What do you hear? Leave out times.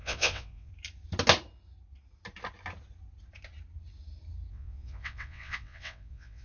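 Hard plastic clicking, knocking and scraping as a chainsaw's air filter and filter cover are handled and fitted together.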